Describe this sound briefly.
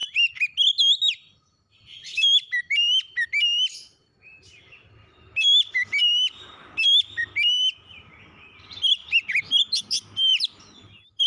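Oriental magpie-robin (kacer) singing.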